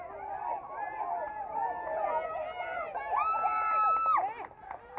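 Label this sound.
softball hit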